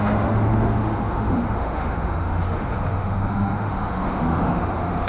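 Steady road traffic from cars on the bridge roadway alongside, a continuous rush with a low engine hum. There are a couple of sharp clicks near the end.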